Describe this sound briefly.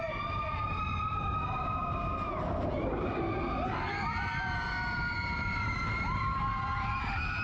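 Roller coaster riders screaming in long, held, rising and falling cries, over the steady low rumble of the moving coaster train.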